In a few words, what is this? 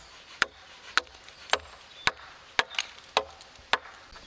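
axe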